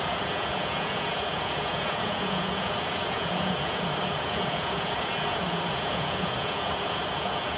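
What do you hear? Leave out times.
Steady background hiss, with only faint, indistinct low murmurs and small sounds in it.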